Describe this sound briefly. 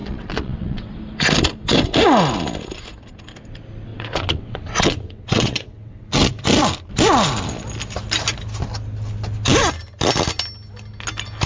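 Ingersoll Rand pneumatic impact wrench working the bolts on a truck's hydraulic pump: many short trigger pulls, several ending in a falling whine as it spins down.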